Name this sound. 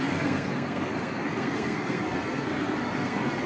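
diesel locomotive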